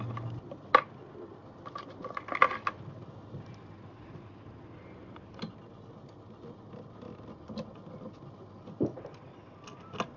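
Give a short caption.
Scattered small metallic clicks and taps of a screwdriver, screws and sheet-metal parts being handled while a cassette deck's chassis is reassembled, with quiet handling in between.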